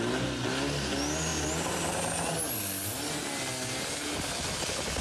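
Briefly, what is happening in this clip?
Long-tail boat's engine revving up hard.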